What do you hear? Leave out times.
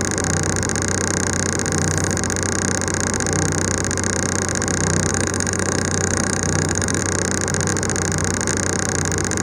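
Train's diesel engine idling steadily while the train stands still, heard from inside a passenger car, with a steady high hiss over the low hum.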